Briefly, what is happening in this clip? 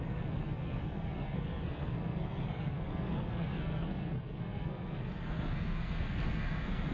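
Steady low engine noise of the ferry Ishikari under way, with wind buffeting the microphone on the open deck and water rushing along the hull.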